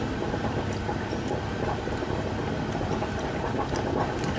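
Milk being poured from a large plastic milk bottle into a plastic measuring jug, quietly, over a steady low background rumble.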